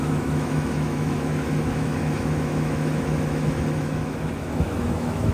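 Speedboat engine running at speed: a steady low drone over the rush of water and wind past the boat. Near the end the drone dips and a few knocks come through.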